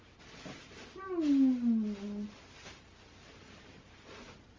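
A domestic cat giving one drawn-out meow that falls in pitch, about a second in, amid faint rustling and knocking.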